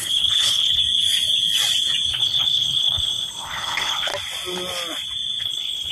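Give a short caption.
A steady high-pitched drone runs throughout.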